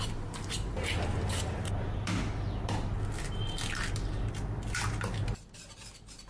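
A metal fork mashing overripe bananas in a ceramic bowl, with scattered clicks of the fork on the bowl and soft squishing, then eggs cracked into the mashed banana.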